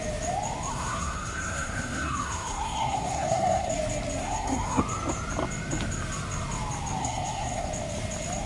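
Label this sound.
siren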